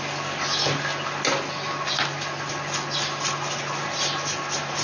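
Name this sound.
cotton swab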